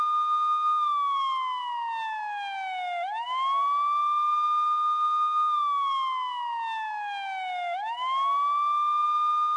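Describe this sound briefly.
A loud siren wailing in a repeating cycle.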